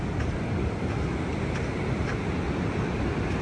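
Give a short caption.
Strong onshore wind buffeting the microphone as a steady low rumble, with heavy storm surf washing behind it.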